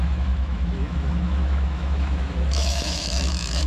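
Twin Mercury outboard motors running with a steady low rumble as the boat moves. About two and a half seconds in comes a rushing hiss lasting about a second.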